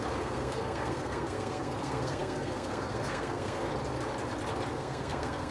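Water pump and plumbing running with a steady mechanical hum and a rush of water as a stainless steel water tank refills.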